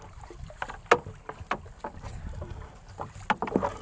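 A wet fishing net and its float being gathered into a small boat: scattered short knocks, taps and splashes against the hull. Underneath is a low rush of wind and water.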